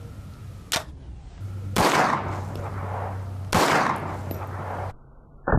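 A compensated 9mm pistol firing 124-grain jacketed hollow-point loads. A sharp click comes about half a second in, then two shots under two seconds apart, each with a short echo. A loud, dull thump follows near the end.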